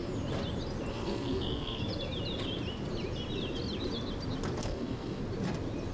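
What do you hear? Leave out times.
Small birds chirping and singing repeatedly over a steady low background rumble, with a few scattered clicks.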